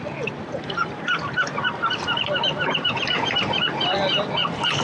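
Birds calling: a rapid chatter of short, repeated chirps that starts about a second in and keeps going.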